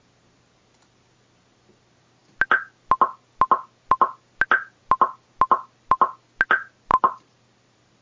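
Logic Pro's metronome ticking at 120 beats per minute in 4/4: ten clicks half a second apart, starting about two and a half seconds in, with the first click of every four higher in pitch. Each click is doubled by a fainter echo just after it, from the computer's built-in mic picking up the speakers as well.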